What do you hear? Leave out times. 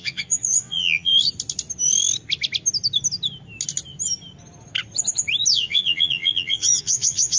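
Hill blue flycatcher singing on and on, long varied phrases of fast trills and gliding whistled notes strung together with only short breaks.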